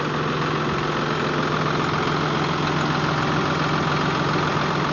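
A 2006 New Holland TM140 tractor's six-cylinder diesel engine idling steadily.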